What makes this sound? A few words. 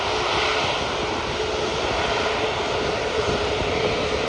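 jet engine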